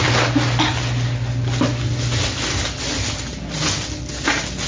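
Bubble wrap and plastic packaging rustling and crinkling as it is handled and pulled off a plastic tumbler, with irregular crackles. A steady low hum runs underneath and drops out about halfway through.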